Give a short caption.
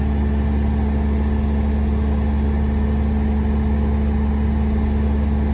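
Single-engine Cessna's piston engine and propeller droning steadily in level flight, heard from inside the cabin, with a low, even hum and airflow noise.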